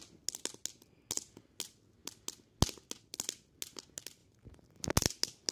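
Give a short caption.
Kiln-dried kindling burning in a metal ice-bucket fire pit, crackling with many sharp, irregular pops, some of which throw sparks and embers.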